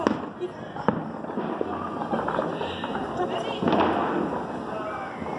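New Year's fireworks and firecrackers going off around the neighbourhood: scattered sharp bangs and pops over a continuous background of distant explosions.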